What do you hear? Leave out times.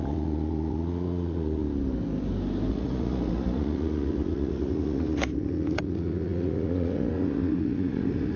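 Sport motorcycle engine heard from the rider's seat.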